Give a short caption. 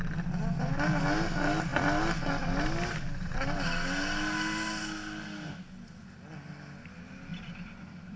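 Nissan Laurel (C35) drift car's engine running under way, its revs rising and falling over a heavy rumble.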